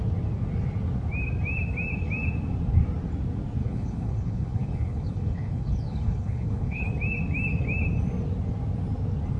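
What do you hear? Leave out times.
Tufted titmouse singing.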